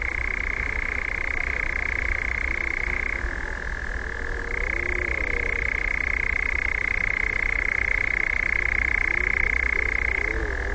a late evening recording of a European nightjar (or common goatsucker). It was flying from one grove to another and continuing its call. away in the distance someone tormenting a chainsaw. dogs barking (roland r-07)